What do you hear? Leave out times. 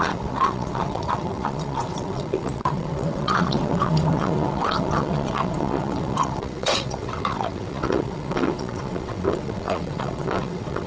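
A piece of Oktavia chalk, coated in wet paste, being bitten and chewed close to the microphone.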